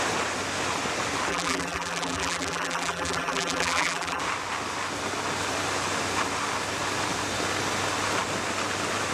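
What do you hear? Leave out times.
Wind rush and road noise of a motorcycle riding at speed, over a low steady engine drone.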